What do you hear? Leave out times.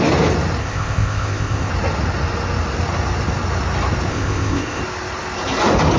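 Heavy rotator tow truck's diesel engine running under load as it lifts an overturned roll-off truck upright.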